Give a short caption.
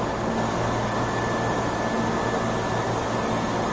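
Inside a Hankyu 8300 series electric train car standing at the platform.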